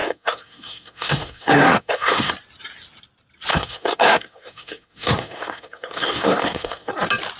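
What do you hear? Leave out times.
A harvesting chisel (dodos) knocking and cutting at the fruit bunch of a young oil palm, with dry palm fronds and grass crunching and rustling around it: short crunches and sharp knocks at irregular intervals.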